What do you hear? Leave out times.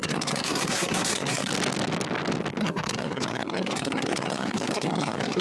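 Wind buffeting the microphone over the steady rushing noise of a Chaparral motorboat running at speed.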